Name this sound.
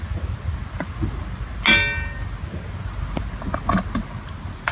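metal clink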